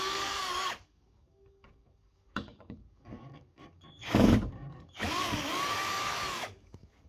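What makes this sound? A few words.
cordless drill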